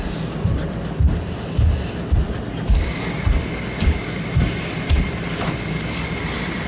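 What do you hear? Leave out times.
Wooden pencil drawing on lined paper.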